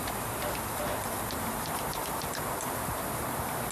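Scattered light clicks and ticks, irregularly spaced, as a toothbrush scrubs over a conventional fishing reel and its small parts, over a steady faint background hum.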